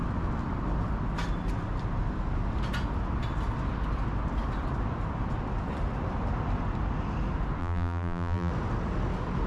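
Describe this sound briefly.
Road traffic on a city street.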